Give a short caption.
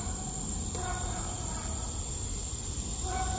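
Outdoor summer ambience: a steady high insect drone.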